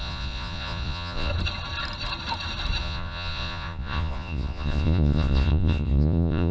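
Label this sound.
wind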